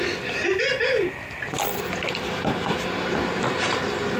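Fluffy shaving-cream slime kneaded and pulled by hand, giving scattered sticky clicks and pops, with a short hummed voice about a second in.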